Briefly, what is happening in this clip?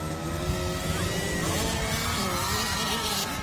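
Several small 50cc and 65cc youth motocross bikes racing, their engines revving up and down and overlapping as they ride around the dirt track.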